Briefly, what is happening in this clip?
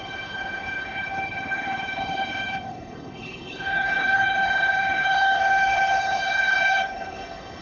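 WAP7 electric locomotive's horn sounding two long blasts.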